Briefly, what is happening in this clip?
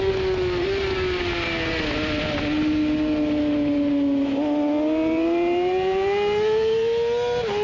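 A 600cc race bike's engine at high revs, heard from the bike itself over heavy wind rush.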